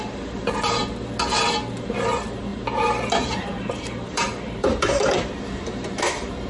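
A spoon scraping and clinking against a pan while browned ground beef with green pepper and onion is scooped out, with a few sharper knocks late on and one near the end.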